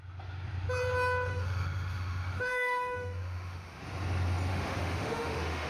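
Class M11 diesel-electric locomotive approaching and passing: two horn blasts of about a second each over the engine's low drone, then the rushing noise of the train going by.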